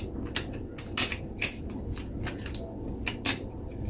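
Scattered sharp clicks and taps of small hard RC-car drivetrain parts being handled and fitted together: the spool assembly going back into the car. Three stronger clicks stand out among fainter ones.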